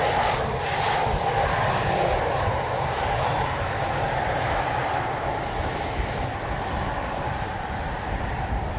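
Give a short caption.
An aircraft flying past.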